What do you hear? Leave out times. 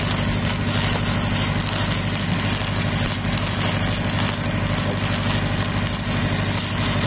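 Stick-welding arc of a 6010 electrode crackling steadily as it lays the root pass on a steel pipe joint, over the steady hum of an engine running.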